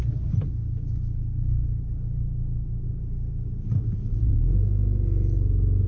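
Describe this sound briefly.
Renault Mégane RS turbocharged four-cylinder with an Akrapovič exhaust, driving.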